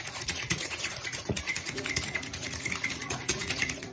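A fork beating eggs and sugar in a glass bowl, a rapid, uneven clatter of the tines tapping and scraping against the glass.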